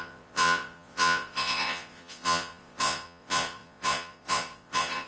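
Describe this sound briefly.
A blacksmith's hand hammer strikes red-hot iron on a steel anvil, drawing the bar out.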